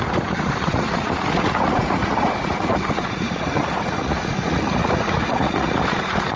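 Steady engine, tyre and wind noise of a vehicle driving along a road, heard from on board.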